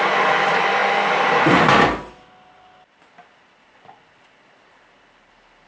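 Electric stick blender running steadily as it purées fruit in a ceramic bowl, with a sharp clatter about one and a half seconds in just as the motor is switched off and winds down. After that, only a few faint light knocks.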